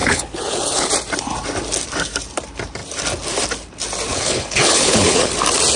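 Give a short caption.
Dry leaves and gutter debris crinkling and rustling as a hand grabs and pulls them out of a roof gutter, with occasional sharp knocks.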